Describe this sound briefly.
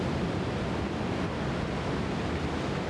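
Steady rushing roar of whitewater rapids on a large river.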